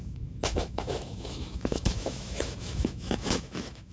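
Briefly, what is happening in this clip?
Hands tearing and crinkling at a package's wrapping: irregular scratchy crackles and scrapes.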